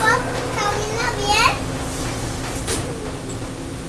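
A young child's high-pitched voice chattering and squealing for the first couple of seconds, over the steady hum inside a subway car. A single sharp click near the end.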